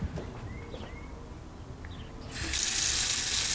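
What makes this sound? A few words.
faucet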